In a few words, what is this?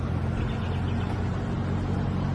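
engine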